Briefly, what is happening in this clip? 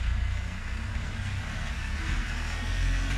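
Light box truck's diesel engine idling.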